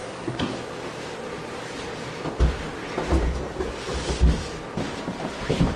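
Dull thumps of a limp body being dragged down carpeted stairs, bumping step by step. The loudest bump comes about four seconds in.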